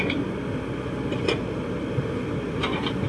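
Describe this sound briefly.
Kobelco SK200-8 Super X excavator's diesel engine running under load while its steel bucket digs and scrapes through dry, lumpy soil, with repeated clunks and knocks.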